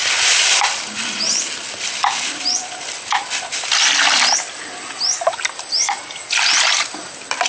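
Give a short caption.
Hands-on cooking sounds: sharp clicks and taps of utensils and dishes being handled and stirred, with a few brief splashes of liquid being poured.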